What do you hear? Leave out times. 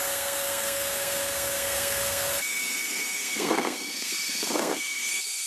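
Handheld electric die grinder with a burr running at a steady high whine, cleaning up the edges of a hole punched through a cylinder head to prepare it for welding.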